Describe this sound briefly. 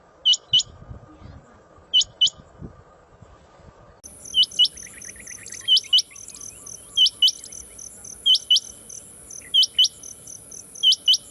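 Rain quail calling.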